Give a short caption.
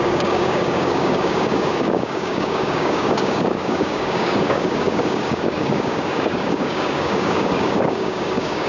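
A fishing boat's engine running steadily under way, with a constant drone over wind and water noise.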